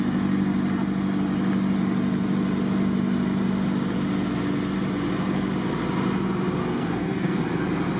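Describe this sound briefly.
Diesel engines of a Godwin dewatering pump and a trailer generator running steadily at a flood dyke, pumping out floodwater.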